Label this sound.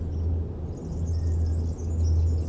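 insects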